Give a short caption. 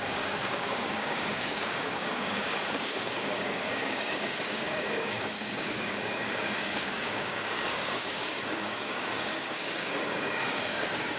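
Double-stack container cars of a Union Pacific intermodal freight train rolling past, their steel wheels on the rails making a loud, steady rolling noise.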